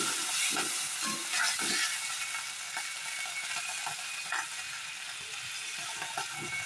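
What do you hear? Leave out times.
Water poured into hot oil in an iron kadai of frying tomatoes.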